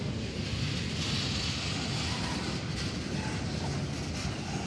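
Norfolk Southern double-stack intermodal freight train rolling past: the steady rumble and rolling noise of steel wheels on the rail, without a break.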